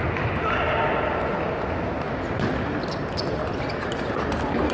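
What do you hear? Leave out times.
Table tennis ball clicking off rackets and the table during serves and rallies, a quick irregular series of sharp ticks.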